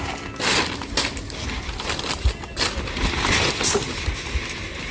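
Black plastic sheeting rustling and crinkling in repeated short bursts as it is pulled and spread by hand.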